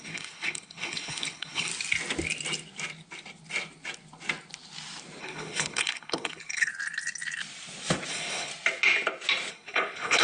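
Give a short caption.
Hand wrenches clicking and knocking against steel hydraulic line fittings on a drive pump as the fittings are worked loose, in uneven clusters of sharp metallic clicks with short pauses between them.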